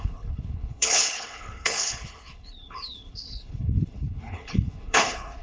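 Steel pipe wrench and its lever pipe clanking against a square steel bar clamped in a vise as the bar is twisted cold: three sharp metallic clanks that ring briefly, about a second in, just before two seconds and past five seconds. A bird chirps twice in between.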